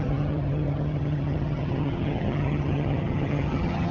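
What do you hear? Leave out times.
Street traffic: a motor vehicle engine running with a steady low hum over road noise, slowly growing louder.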